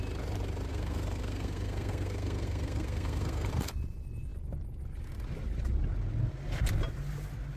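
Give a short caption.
Muddy off-road vehicle driving on a dirt track: a steady engine rumble with tyre noise.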